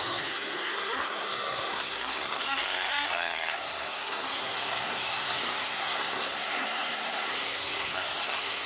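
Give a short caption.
A $15 Harbor Freight angle grinder cutting through the stock flange of a cast-iron exhaust manifold, its motor pitch sagging and recovering as it bites.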